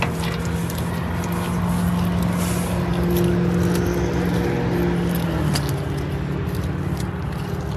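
A steady mechanical hum with a low drone that shifts slightly in pitch about five and a half seconds in, with faint clicks and scrapes from a propane hose being worked onto an RV's quick-connect gas fitting.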